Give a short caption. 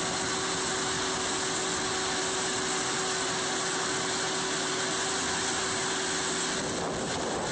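Vermeer Navigator horizontal directional drilling rig running: its diesel engine and hydraulics make a steady, loud drone with a constant whining tone through it.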